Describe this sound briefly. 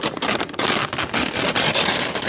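Paper being crumpled and torn.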